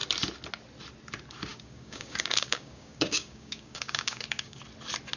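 Plastic blind bag crinkling and crunching as it is dug out of the clay compound and handled, in short irregular bursts.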